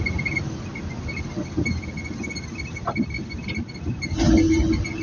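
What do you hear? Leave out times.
Steady hum of a car driving slowly, heard from inside the cabin, with a high-pitched squeak repeating in quick, irregular chirps.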